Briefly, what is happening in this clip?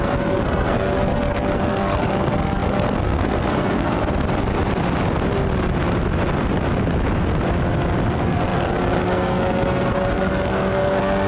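Formula Easter single-seater race car's engine running hard on track, its pitch climbing again and again and falling back between climbs as it shifts through the gears. Loud, with a dense rush of wind on the onboard microphone.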